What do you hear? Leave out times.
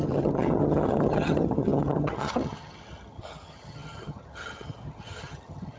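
Large tractor tire being flipped by hand.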